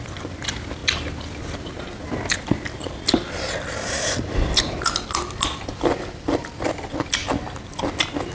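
Close-up mouth sounds of eating: chewing with frequent sharp wet clicks, and crisp crunching bites of raw cucumber, loudest about halfway through.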